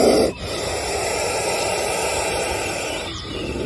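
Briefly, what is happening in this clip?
Indian spectacled cobra hissing with its hood spread, an angry defensive hiss. It comes as long breathy hisses.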